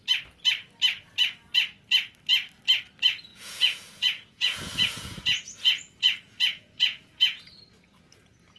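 Caged long-tailed shrike (cendet), semi-black-headed form, calling a rapid string of harsh, downward-sweeping notes, about three a second, that stops shortly before the end. A brief rushing noise cuts across the calls a little past halfway.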